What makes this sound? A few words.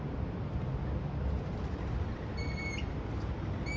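lorikeet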